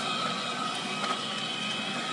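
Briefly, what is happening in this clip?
Electric motor of a battery-powered ride-on toy train whining as it drives along its plastic track.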